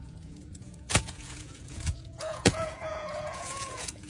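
A rooster crowing once: one long call through the last second and a half. Two sharp clicks come before it.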